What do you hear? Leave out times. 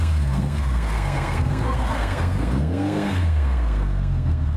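Honda Civic hatchback with a B20 engine swap and a Yonaka cat-back exhaust driving up, its engine revving up and falling back several times.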